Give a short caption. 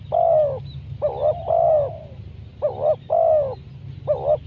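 Spotted doves cooing over and over in quick rhythmic phrases.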